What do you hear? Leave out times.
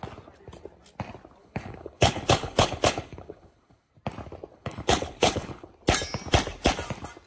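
Pistol shots fired in quick strings of two to four.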